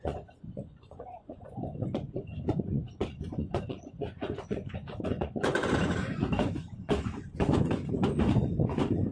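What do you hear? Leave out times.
Passenger train carriage in motion: a steady running rumble with a dense, irregular clatter of knocks from the wheels and rattling coach.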